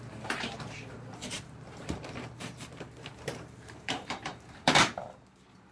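Scattered knocks and clatter of tools and objects being handled, with one much louder clunk about four and a half seconds in.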